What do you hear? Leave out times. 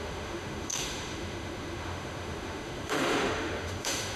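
Hand tools clicking and knocking against hardwood planks on a workbench: half a dozen separate sharp clicks.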